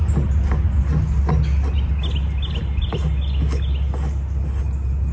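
Light clicks and knocks of spin-on fuel filters being handled and turned onto an AirDog lift pump's filter head, over a steady low rumble. A few faint high chirps about two to four seconds in.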